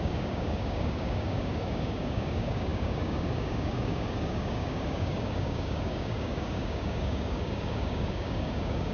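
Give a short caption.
Ocean surf breaking and washing up a sandy beach: a steady, continuous rush of waves.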